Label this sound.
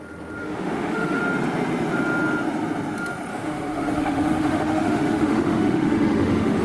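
backhoe loader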